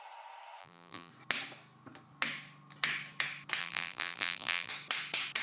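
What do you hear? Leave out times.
Plastic cable drag chain on a CNC router, its link cross-bars snapped shut one after another by hand.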